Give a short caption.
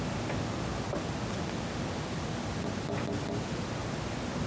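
Sharp little taps on a hard surface in small groups of two to four.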